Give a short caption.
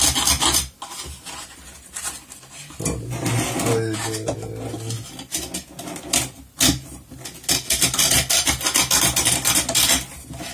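A hand tool scraping and cutting at a subwoofer driver, metal rasping against the steel basket and the cone's edge in irregular strokes as the cone is worked free.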